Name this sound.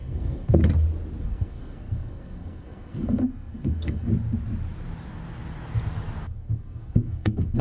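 impact driver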